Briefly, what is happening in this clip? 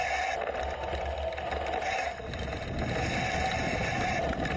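Mountain bike rolling down a dirt forest trail, picked up by a GoPro HD2 on the rider: a steady rush of wind and tyre noise with frequent knocks and rattles from the bike over bumps.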